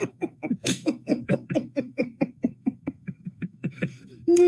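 Two men laughing hard, a long run of short breathy bursts of laughter several times a second that trails off, then a louder drawn-out vocal note near the end.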